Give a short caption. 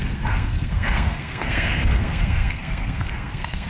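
Wind buffeting the microphone as a low, steady rumble, with sea water rushing and splashing along the hull of a small sailing yacht under way, in uneven surges.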